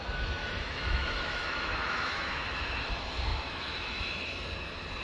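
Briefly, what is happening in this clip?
Lockheed Martin F-22 Raptor's twin Pratt & Whitney F119 turbofan engines running at low taxi power: a steady jet roar with a high whine.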